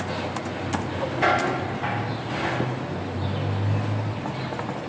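A few light clicks on a laptop in the first second, then a brief louder rustle about one and a half seconds in, over a low steady hum.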